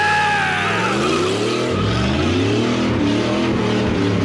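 Dodge 318 V8 in a Jeep DJ-5 postal truck revving up and down repeatedly during a burnout, with a tire squeal at the start that sags in pitch and fades after about a second.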